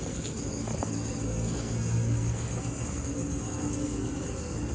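Night insects chirping steadily in a high, fast-pulsing trill, over a low rumble, with a few faint clicks.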